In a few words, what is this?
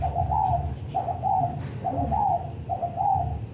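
bird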